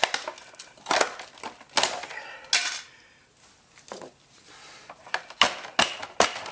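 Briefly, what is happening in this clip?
Rapid, irregular cracking and snapping of an LG Flatron LCD monitor's screen layers as the cut edges are levered and knocked away by hand and with a hammer.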